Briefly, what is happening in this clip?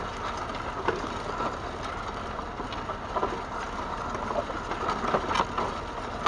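Massey Ferguson 135's 2.5-litre three-cylinder diesel engine running steadily, with several loud sudden knocks.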